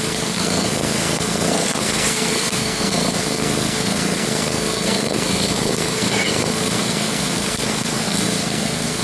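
Six-month-old calico kitten purring steadily while being stroked and scratched under the chin, a low rhythmic purr that pulses with its breathing: the kitten is content.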